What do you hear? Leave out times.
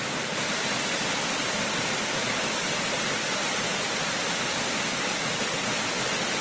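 A waterfall, a single thin stream of water plunging down a rock face into a shallow pool, making a steady, unbroken rushing hiss.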